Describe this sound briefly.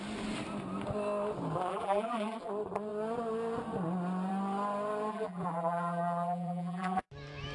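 Mitsubishi Lancer Evo VIII hillclimb car's turbocharged four-cylinder engine accelerating hard up the course. The pitch climbs and drops back at each upshift.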